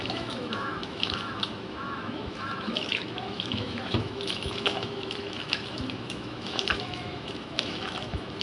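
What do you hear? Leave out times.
A hand squelching and slapping through thick, wet palm-pulp batter in a stainless steel bowl, with scattered sharp clicks, as water is worked in to bring it to a pakora-batter consistency.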